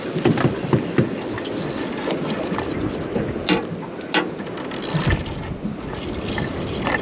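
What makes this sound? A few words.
boat knocks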